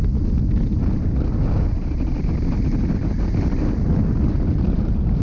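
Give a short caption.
Wind buffeting the microphone of a camera mounted on a hang glider in flight: a loud, steady low rumble of rushing air.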